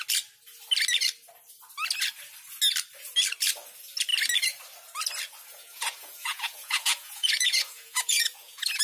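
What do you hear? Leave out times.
Asian glossy starling (cucak keling) singing continuously.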